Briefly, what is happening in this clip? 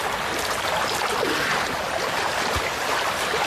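Bison wading through a shallow, stony river: water splashing and sloshing around their legs over a steady rush of water.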